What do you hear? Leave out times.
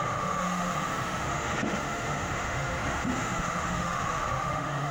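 Daewoo Solar 130 wheeled excavator's diesel engine running steadily while it digs wet sand.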